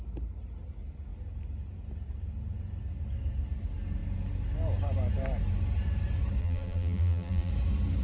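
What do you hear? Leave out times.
Northbound Norfolk Southern intermodal freight train rolling through a grade crossing.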